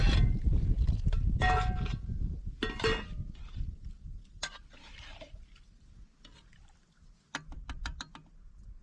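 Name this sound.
ladle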